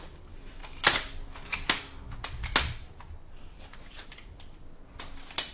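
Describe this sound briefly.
Irregular sharp clicks and knocks from work at the back of the vehicle.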